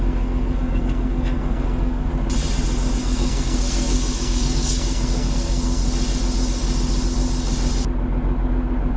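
Large farm tractor's engine running steadily, with a loud hiss that comes in abruptly about two and a half seconds in and cuts off just as abruptly about seven and a half seconds in.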